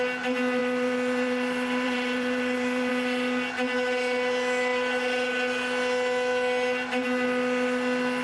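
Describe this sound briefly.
CNC wood rotary-axis machine carving a turning wooden column: the router spindles run with a steady whine over the noise of the cut.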